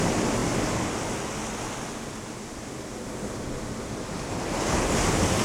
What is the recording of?
Soundscapes > Nature
250815 150205 PH Strong waves at Masasa beach binaural
Strong waves at Masasa Beach (binaural, please use headset for 3D effects). I made this binaural recording during a windy and wavy day, on a beautiful sand beach called Masasa beach, located in the south of Tingloy island, in Batangas province, Philippines. Hopefully, I found a nice place sheltered from the wind, ideal to record theses strong and big waves ! Recorded in August 2025 with a Zoom H5studio and Ohrwurm 3D binaural microphones. Fade in/out and high pass filter at 60Hz -6dB/oct applied in Audacity. (If you want to use this sound as a mono audio file, you may have to delete one channel to avoid phase issues).
ambience, atmosphere, beach, big, binaural, coast, crashing, field-recording, island, ocean, Philippines, sand, sea, seaside, shore, soundscape, splash, splashing, strong, surf, surfing, tingloy, water, waves